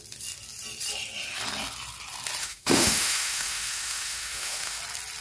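Cabbage and rice-flour pitha frying in oil on a hot iron tawa. It hisses quietly at first; about three seconds in it is flipped with a metal spatula, lands with a soft thud, and the fresh side sizzles loudly, easing off slowly.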